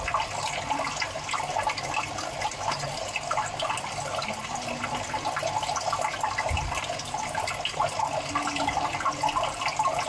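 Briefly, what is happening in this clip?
Steady trickling, bubbling water in a small tank.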